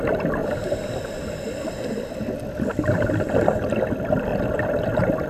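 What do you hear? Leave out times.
Underwater scuba-diving sound: a diver breathing through a regulator, with exhaled bubbles rushing and gurgling.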